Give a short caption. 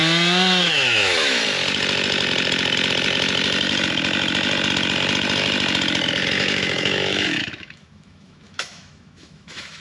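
Two-stroke chainsaw cutting into the trunk of a standing tree, mostly running steadily under load.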